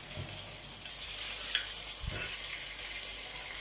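Fish curry boiling in a clay pot, a steady bubbling hiss. A soft low thump comes a little past halfway.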